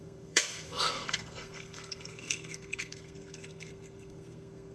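A raw egg's shell cracking once, sharply, about half a second in, then faint crackles as the shell is pulled apart.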